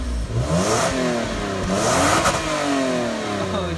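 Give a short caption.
Lexus IS300's 2JZ-GE inline-six running through its stock exhaust with the factory muffler still on. It idles steadily.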